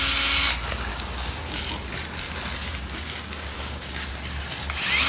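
Cordless drill boring pilot holes through a vinyl window shutter: one run cuts off just under half a second in, and a second starts about four and a half seconds in, its motor spinning up with a rising whine.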